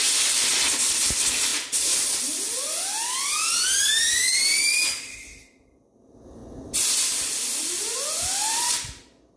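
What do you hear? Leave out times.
Compressed-air blow gun hissing in three long blasts, each cutting off sharply. During the first two a whistle rises in pitch as the air plays over the part.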